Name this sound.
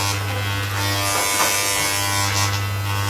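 hair clippers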